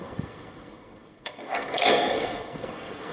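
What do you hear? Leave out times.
Coins clinking as they drop into the metal offering box of a church votive-candle stand.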